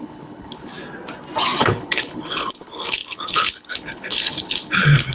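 Crinkling and crackling of a Pokémon card booster-pack wrapper and cards being handled. It starts as a quiet pause, then becomes a dense run of sharp crackles about one and a half seconds in.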